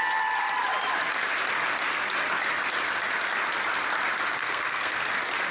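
A seated crowd of guests applauding steadily, with a held whistle over the first second.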